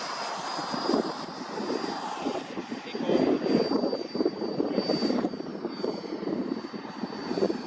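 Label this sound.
model jet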